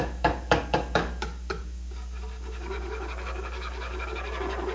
abyss ambience2
Me Scratching A Knife! But It’s In Kid’s Bedroom I Grabbed The Knife In The Kitchen
Abyss, Ambience, Dark, Darkness, Horror, Outer-Space, Pads, Scary